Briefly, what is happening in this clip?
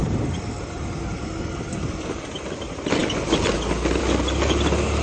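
Motorcycle on the move.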